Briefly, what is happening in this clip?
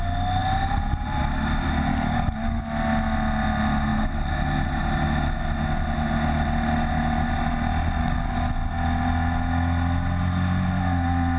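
BMW K75 motorcycle's three-cylinder engine running at road speed, its pitch rising and falling several times as the bike throttles through bends, over a steady rush of wind noise.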